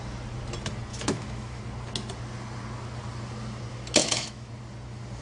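A few light clicks and one louder clatter about two-thirds of the way through, from small tools or phone parts being handled on a workbench, over a steady low hum.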